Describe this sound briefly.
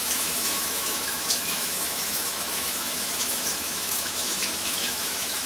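Steady hiss with faint crackles from a pot of aloo qeema cooking on a gas burner, with soft rustling of fresh coriander being sorted by hand.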